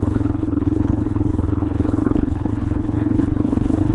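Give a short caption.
Honda CB500X's parallel-twin engine running steadily at an even pace on a rough dirt track, with scattered short knocks and clatter as the bike rides over the ruts.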